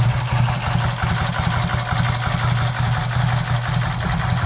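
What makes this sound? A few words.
motorcycle engine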